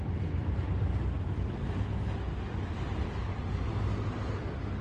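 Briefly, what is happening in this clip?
Train passing: the steady low drone of diesel locomotives.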